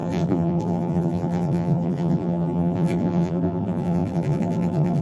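Fingertips rubbing serum into a short beard: faint, scratchy rubbing of fingers against the beard hair and skin.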